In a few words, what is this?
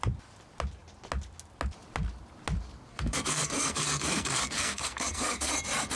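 hand saw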